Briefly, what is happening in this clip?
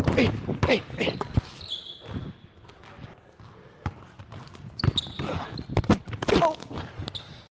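A basketball dribbled on a hardwood gym floor, with repeated sharp bounces and sneakers squeaking on the boards several times.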